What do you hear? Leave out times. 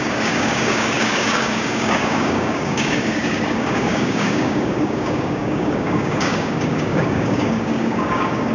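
Overhead magnet crane running on its rails: a steady mechanical rumble with a hum from its drive that comes and goes in stretches, and a few sharp clanks of scrap metal.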